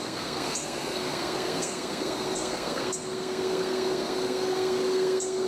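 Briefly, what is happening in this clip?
Outdoor field ambience.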